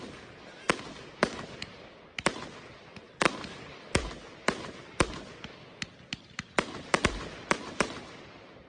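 Svea Fireworks 'Spartacus' consumer firework cake (76 shots from 20, 25 and 30 mm tubes) firing: a steady run of sharp bangs, about two a second, with a crackling hiss filling the gaps between them.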